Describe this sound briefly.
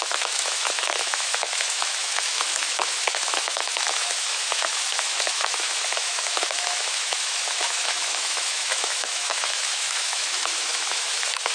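Steady rain falling: a constant hiss with many sharp, close drop hits throughout.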